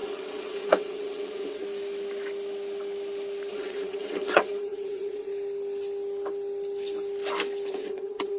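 Kitchen tap running into a stainless steel sink while hands are rubbed and rinsed under the stream, over a steady hum. Two sharp knocks stand out, about one second and four and a half seconds in, with a few smaller clicks near the end.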